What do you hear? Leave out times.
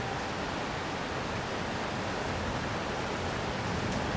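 Heavy rain falling steadily on a corrugated roof, an even hiss.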